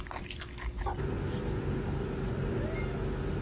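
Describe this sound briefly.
A cat eating noisily from a bowl.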